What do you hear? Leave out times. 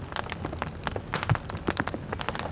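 Small wood campfire crackling, with frequent sharp pops and snaps.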